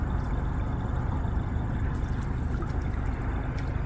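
Water sloshing and lapping around a small boat's hull, a steady low rumble under it, with a few faint ticks.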